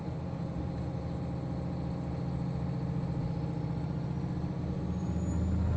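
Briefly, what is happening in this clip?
JR Hokkaido KiHa 40 diesel railcar running, heard on board.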